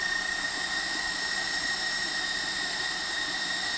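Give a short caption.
KitchenAid stand mixer running with its wire whisk beating egg whites toward stiff peaks.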